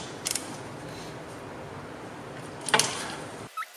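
Metal hand tools clicking and clinking against the car's metal parts over a steady background hiss, with a louder metallic clank about three seconds in. The hiss stops abruptly near the end, followed by a few quieter ticks.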